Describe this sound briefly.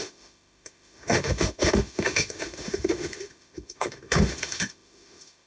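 Cardboard shipping box being cut and pried open at its taped top: a handful of sharp cardboard knocks and cracks, about five in all, with scraping and rustling of the tape and flaps between them.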